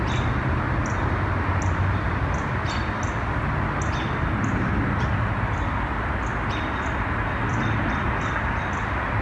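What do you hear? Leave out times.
Blue jay calling.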